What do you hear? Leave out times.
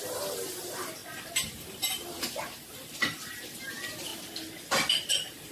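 Metal pots, pans and utensils clinking and knocking on a stovetop in a string of separate clatters.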